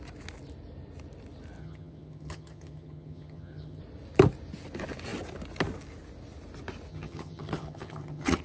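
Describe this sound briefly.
Packaging being handled: crinkling plastic wrap and cardboard give an irregular run of crackles and clicks.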